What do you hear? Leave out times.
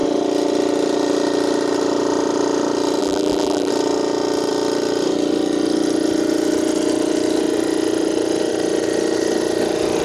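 PowerStar PS-47L 2HP direct-coupled piston air compressor running steadily, its motor and pump humming with a fast pulsing beat as it pumps up the 24-litre tank.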